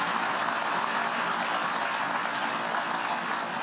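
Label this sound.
audience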